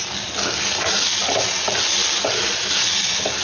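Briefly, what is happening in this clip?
Tomato and onion mixture sizzling in oil in a stainless steel kadai while a metal spoon stirs it, scraping and clicking against the pan.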